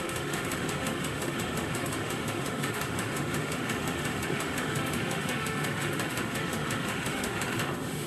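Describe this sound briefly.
Juki sewing machine stitching fabric pieces together in a steady, rapid run of needle strokes.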